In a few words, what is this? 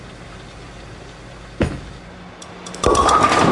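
knocks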